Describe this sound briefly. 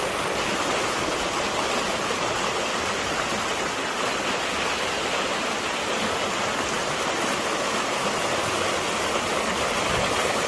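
Swollen mountain stream rushing fast over stones, a loud, steady rush of running water.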